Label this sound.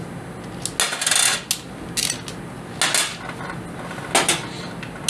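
metal parts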